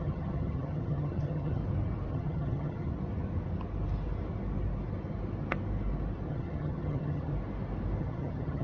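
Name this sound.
machinery noise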